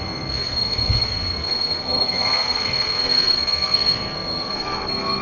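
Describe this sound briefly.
Steel wheels of a slowly approaching diesel locomotive squealing against the rails.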